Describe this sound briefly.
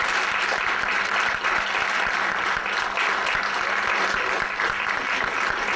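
Audience applause: many people clapping, starting suddenly a moment in and keeping up a steady, dense patter.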